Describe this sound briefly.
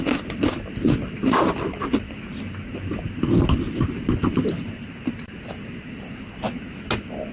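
Close-up eating sounds: crunchy chewing of a yogurt bowl with granola and cornflakes, in two bursts of short crunches.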